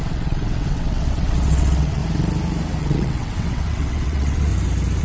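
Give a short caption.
Diesel engines labouring under load: a Mitsubishi Fuso Canter truck loaded with oil palm bunches struggling in mud while a wheel loader pushes it from behind.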